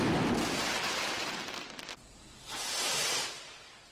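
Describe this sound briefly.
Consumer firework rockets.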